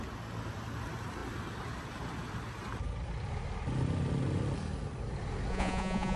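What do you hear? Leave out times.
Riding a motor scooter in traffic: wind buffeting the microphone over the running of scooter engines, with an engine note rising and falling a few times.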